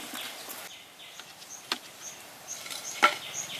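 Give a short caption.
Bamboo slats and a thin bamboo stick of a small handmade bamboo bridge clicking and clacking as it is worked by hand. A few scattered clicks come first.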